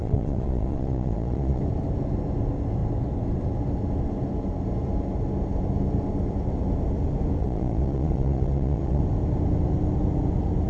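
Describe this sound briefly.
Semi-truck's diesel engine and tyre noise droning steadily in the cab at highway cruising speed.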